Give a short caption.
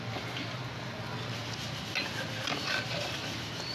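Steel ladle stirring beef korma in a clay handi, knocking and scraping against the pot's sides several times over a steady background hiss.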